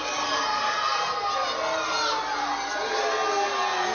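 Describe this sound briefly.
Wrestling crowd shouting and cheering, many voices calling out over one another without a break.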